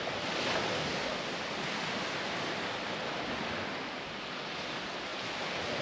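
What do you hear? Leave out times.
Waves washing on a beach: a steady rush of surf that swells gently now and then.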